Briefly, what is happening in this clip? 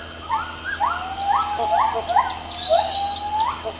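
Tropical rainforest ambience.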